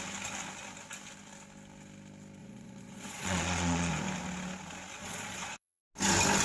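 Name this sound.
shredder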